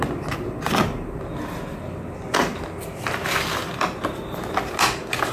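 Wax crayons and other art supplies clicking and knocking against the plastic trays of an art set as they are handled: scattered light clicks, the sharpest about five seconds in.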